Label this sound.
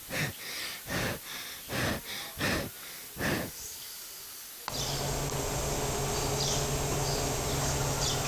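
breathing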